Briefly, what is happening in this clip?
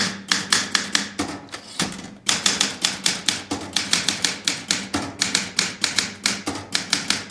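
A typewriter being typed fast.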